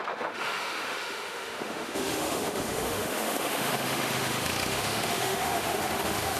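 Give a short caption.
Four-wheeler (ATV) engine running under load while it pushes deep snow, revving up and easing off a couple of times. Its pitch rises and falls as it strains through the drifts.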